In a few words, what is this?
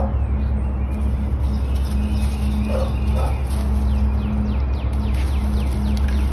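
dog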